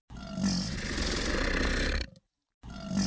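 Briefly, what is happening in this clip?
Crocodile growling.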